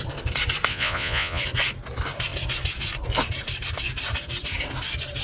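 Sandpaper rubbed by hand in quick back-and-forth strokes inside a motorcycle front wheel hub, a rasping scrape with brief breaks about one and a half and two and a half seconds in. This is the bearing seat being sanded smooth so the new bearing and oil seal can be fitted.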